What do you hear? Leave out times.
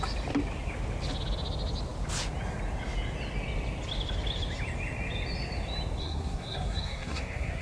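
Several songbirds singing and calling one after another over a steady low background noise.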